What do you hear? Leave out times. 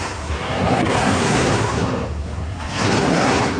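Small waves washing onto a sandy beach.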